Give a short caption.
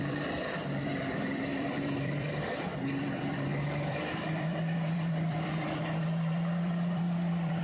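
Nissan Patrol 4x4 on 35-inch tyres, its engine revving hard under load as it claws up out of a deep mud rut.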